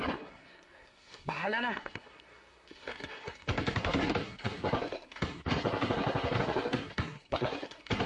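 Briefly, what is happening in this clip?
Automatic gunfire.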